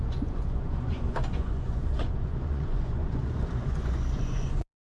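Dive boat's engine running with a steady low rumble, with a few light clinks of dive gear; the sound cuts off abruptly near the end.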